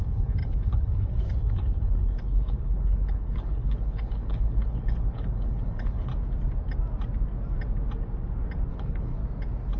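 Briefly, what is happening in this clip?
Car driving through city traffic: a steady low road and engine rumble, with scattered short clicks and knocks throughout.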